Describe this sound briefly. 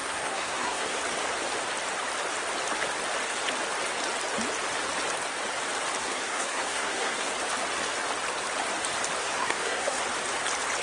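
Fast, shallow stream water rushing over a rocky riffle: a steady, even rush of running water.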